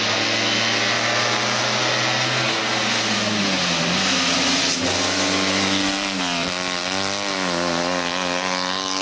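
Steyr-Puch 650 TR's air-cooled flat-twin engine running hard at high revs as the car climbs past. The revs dip and pick up again about two and a half to three and a half seconds in, then rise and fall repeatedly through the bends near the end.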